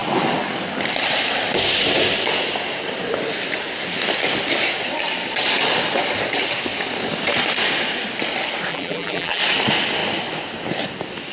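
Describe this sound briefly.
Ice hockey play heard on the rink: skate blades scraping and carving the ice, with scattered sharp clacks of sticks and puck.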